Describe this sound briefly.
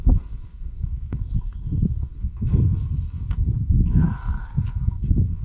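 Water sloshing and lapping close to the microphone at the waterline of a mangrove lagoon, with irregular low knocks and rumble and a steady high hiss behind it.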